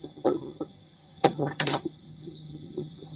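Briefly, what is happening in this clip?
Irregular knocks and taps over the steady high drone of insects.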